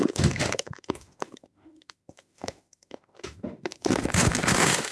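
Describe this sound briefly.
Plastic bag of Brussels sprouts rustling and crinkling as it is handled, with scattered small clicks.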